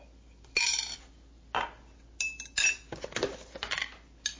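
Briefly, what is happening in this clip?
Clicks and knocks of a glass, a tin lid and other kitchen items being handled.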